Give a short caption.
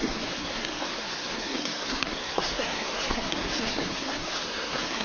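Steady rain falling on forest leaves and the hikers' gear, a dense hiss dotted with many small drop clicks, with a few louder thumps from walking on the wet trail.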